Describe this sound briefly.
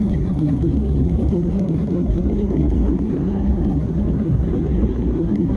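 Dodge Ram SRT-10's 8.3-litre Viper V10 engine idling steadily, loud and even.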